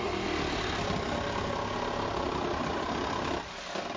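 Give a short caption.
Corded reciprocating saw cutting through a car's sheet-metal rear wheel well, running in two bursts.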